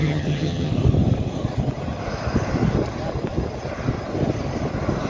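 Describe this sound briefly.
Saab JAS 39 Gripen's single turbofan engine heard at a distance as the jet taxis in, a continuous low rumble.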